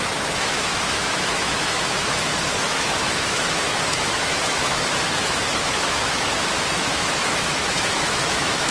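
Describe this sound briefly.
Steady rain falling, from a rain field recording laid over as background ambience.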